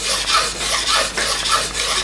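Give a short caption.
Forged kitchen knife blade being worked back and forth on a whetstone.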